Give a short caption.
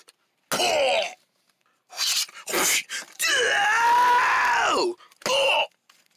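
A person's voice doing character cries.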